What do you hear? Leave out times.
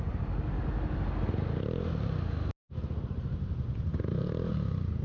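Yamaha Mio Aerox 155 scooter's single-cylinder engine running steadily under way, with a loud low rumble throughout.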